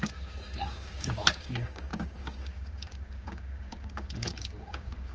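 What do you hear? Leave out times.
Metal tools and engine parts clinking and rattling during hands-on work in an engine bay: a run of irregular small clicks and knocks.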